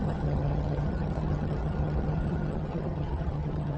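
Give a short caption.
Scania CL94UB city bus heard from inside the cabin, its diesel engine idling with a steady low drone.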